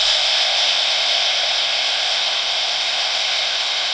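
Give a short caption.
Loud, steady FM radio static hiss from a receiver tuned to the International Space Station's downlink, heard while the station is not transmitting.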